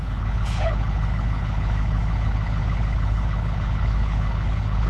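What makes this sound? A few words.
truck engine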